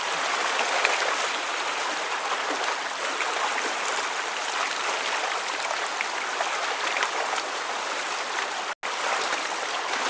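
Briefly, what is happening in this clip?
Running water.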